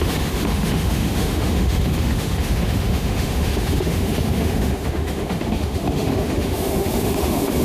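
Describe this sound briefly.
Wiscasset, Waterville & Farmington No. 9, a two-foot-gauge Forney tank steam locomotive, rumbling and rattling along the track.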